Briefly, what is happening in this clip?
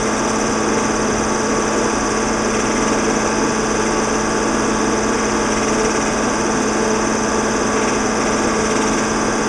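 Steady mechanical hum with several constant tones, unchanging throughout: a film projector running as silent home-movie film is played back.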